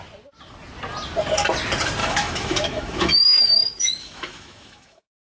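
Light clinks and knocks of cooking utensils against a steel pan, with a brief high chirp a little past the middle. The sound then fades out about five seconds in.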